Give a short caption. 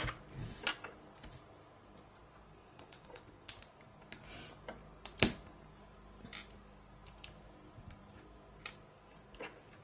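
Small plastic LEGO bricks being handled, pressed together and set down on a wooden tabletop: scattered light clicks and taps.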